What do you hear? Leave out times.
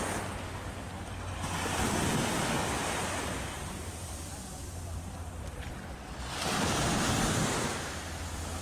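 Small waves breaking and washing up onto a sandy shore.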